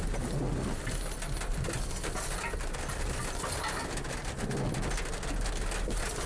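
Car driving slowly over a rough, waterlogged dirt track in heavy rain, heard from inside the cabin: a steady low engine and road rumble with many sharp raindrop hits on the roof and windshield.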